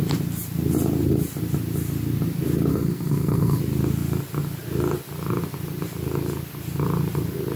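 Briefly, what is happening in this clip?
Tabby cat purring steadily while being stroked.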